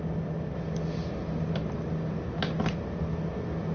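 A few light clicks from the front-panel buttons of a Bell Home Hub 4000 modem being pressed: one at the start, one about a second in, and two quick ones close together later on, over a faint steady hum.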